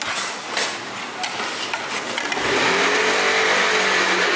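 A vehicle approaching: scattered light clicks, then a rumble with a low steady hum that swells about three seconds in.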